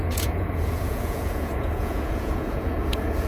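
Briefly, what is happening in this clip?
Distant jet engines of a taxiing Boeing 747, a steady low rumble and hiss, with a few brief clicks.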